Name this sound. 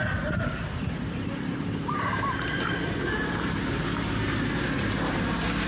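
animal calls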